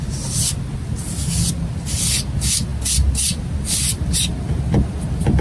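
Foam brush strokes spreading acrylic paint on paper: a run of about ten faint, short swishing strokes in quick succession over a low room hum.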